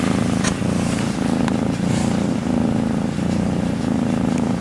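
Domestic kitten purring steadily and continuously while being stroked, a low rapid rumble that eases slightly and resumes every second or so.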